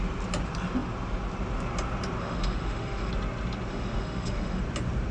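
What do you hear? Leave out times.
Steady low rumble of background machinery.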